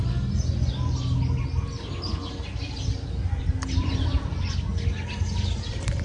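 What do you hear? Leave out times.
Small birds chirping over a low steady hum, with a few sharp clicks and knocks from handling a freshly caught fish and its hook.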